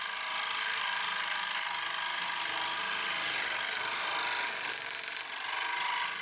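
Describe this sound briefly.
Benchtop scroll saw cutting a tree outline out of a wooden board: the blade rasps steadily through the wood over the motor's hum.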